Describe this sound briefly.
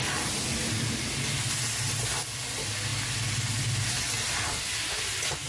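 Potato, pointed gourd, pumpkin and tomato pieces sizzling in hot oil in a metal kadai while a spatula stirs them.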